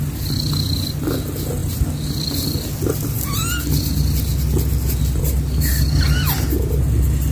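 Mother cat purring softly, a steady low rumble that fades near the end. A few faint high squeaks from nursing kittens come around the middle.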